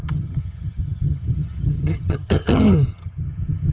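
A person clearing their throat over a steady low rumble, with a short vocal sound that falls steeply in pitch about three seconds in.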